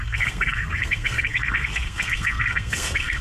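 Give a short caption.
Birds chattering: quick runs of short, repeated calls, one after another with only brief pauses, over a steady low rumble.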